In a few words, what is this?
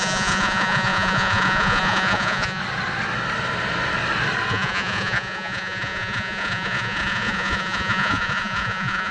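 tractor engine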